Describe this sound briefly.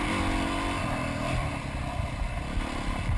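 Off-road dirt bike engine running at rising and falling revs along a rough trail, with several sharp knocks and rattles from the bike jolting over bumps.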